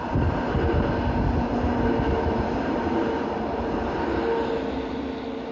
Soundscapes > Urban
ratikka4 copy
The tram driving by was recorded In Tampere, Hervanta. The sound file contains a sound of tram driving by. I used an Iphone 14 to record this sound. It can be used for sound processing applications and projects for example.
tram, traffic, vehicle